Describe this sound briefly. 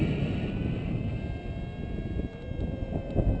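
Wind buffeting the camera's microphone during a paraglider flight: a loud, gusting rumble, with faint wavering whistle-like tones above it.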